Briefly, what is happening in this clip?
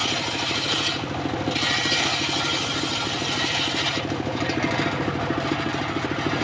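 Homemade engine-driven circular saw bench running steadily while its blade rips boards lengthwise into rafters.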